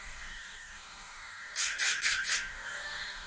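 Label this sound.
nail grinder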